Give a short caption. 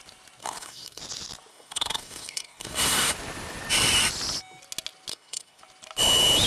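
Workshop sounds in quick succession.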